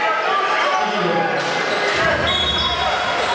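Indoor basketball game sound: a basketball bouncing on the hardwood court under indistinct voices of players and crowd in a large echoing gym, with a short steady high tone a little under two and a half seconds in, like a referee's whistle.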